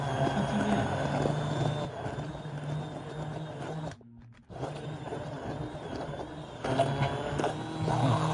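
Cuisinart stick blender's motor running with its head down in a pot of hot strawberries, puréeing them into a froth. It stops briefly about four seconds in, then runs again, louder and churning harder over the second half.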